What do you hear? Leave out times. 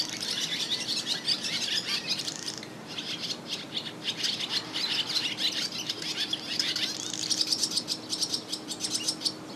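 Barn swallows twittering: a dense, continuous stream of high chirps with a couple of brief lulls.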